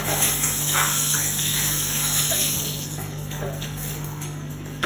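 Water running from a tap, a steady rush of spray that eases off after about three seconds.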